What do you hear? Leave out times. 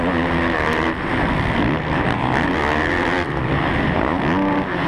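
450-class motocross bike engine at race pace, heard close from the rider's helmet, revving hard and falling back repeatedly through gear changes and corners, with other bikes' engines close by.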